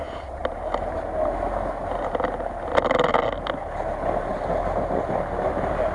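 Engine of a big-tyred off-road SUV running steadily as it crawls through deep snow, with a brief louder rush about two and a half seconds in.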